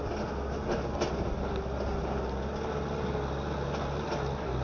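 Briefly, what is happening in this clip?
Kubota M6040SU tractor's four-cylinder diesel engine running steadily under load as it drags a disc harrow through dry soil, with a steady whine over the engine.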